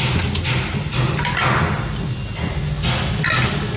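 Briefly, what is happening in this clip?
Metal spoon clinking and scraping against cookware at irregular intervals, some strikes ringing briefly, as the boiled chicken pieces are handled. A steady low hum runs underneath.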